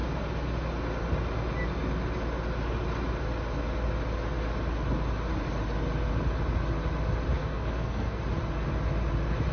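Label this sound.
excavator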